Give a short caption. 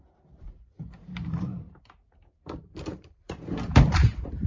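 A door being opened and shut.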